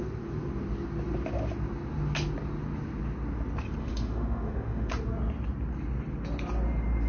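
Unboxing handling of a phone's cardboard box and its paper insert: a few sharp clicks and taps as the card is lifted out and the cable and charger are reached for, over a steady low hum.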